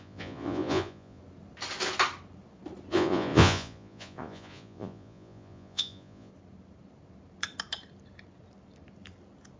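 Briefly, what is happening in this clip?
Metal spoon clinking against a small porcelain cup while stirring a dressing.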